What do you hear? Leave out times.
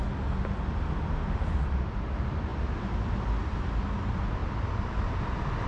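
Steady outdoor city traffic noise with a heavy low rumble.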